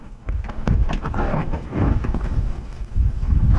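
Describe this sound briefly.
Mountain bike descending a steep, loose, stony trail: tyres crunching over gravel and stones with frequent knocks and rattles from the bike, under heavy wind buffeting on a helmet-mounted microphone.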